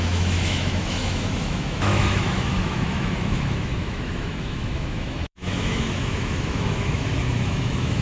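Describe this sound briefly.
Street traffic passing by.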